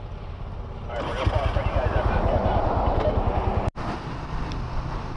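A 1982 Honda Ascot's single-cylinder engine pulling away and getting up to speed, with wind and road noise rising from about half a second in. The sound drops out for an instant about three and a half seconds in.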